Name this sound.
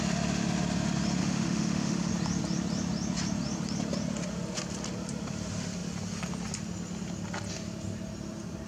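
motor vehicle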